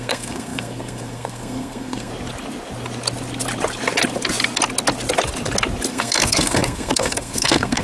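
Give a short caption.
Small clicks, taps and light rattles of hands fitting a hose and linkage parts onto an Onan generator's carburetor.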